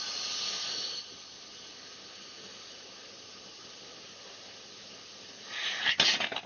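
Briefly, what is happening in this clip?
Handheld fiber laser head cutting a metal tube, with a hiss of assist gas and spatter.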